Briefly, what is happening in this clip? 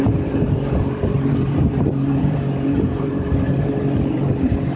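Small fishing boat's outboard motor running steadily at low cruising speed, with wind noise on the microphone.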